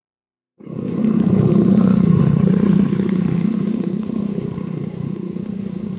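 Silence, then a motorcycle engine cuts in about half a second in, running steadily. It is loudest about one and a half seconds in and slowly fades as the bike rides away.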